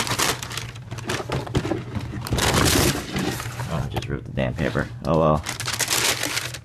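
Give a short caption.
A cardboard shoebox being pulled out and opened.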